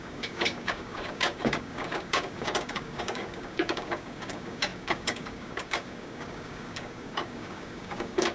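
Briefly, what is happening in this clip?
Irregular small clicks and taps of a screwdriver working the small screws out of an oscilloscope's screen bezel, and of the bezel pieces being handled and lifted off. The clicks are sparse.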